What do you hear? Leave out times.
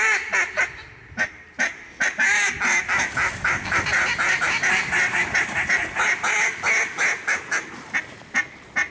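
Several mallard duck calls blown together: a loud, continuous run of rapid quacks and feed chatter, with a few brief pauses.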